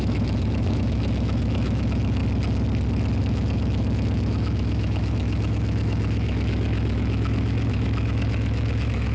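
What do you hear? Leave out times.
Ford flathead V8 with a four-barrel Holley carburettor and headers, running steadily at idle.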